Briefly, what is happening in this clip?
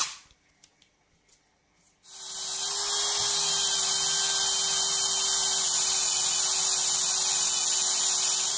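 Cordless drill running at full speed, cutting into wood with a carbon steel countersink drill bit.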